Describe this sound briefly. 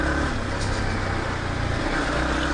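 Yamaha MT-15's single-cylinder engine heard while riding, its note climbing and dropping a few times as the bike accelerates and shifts.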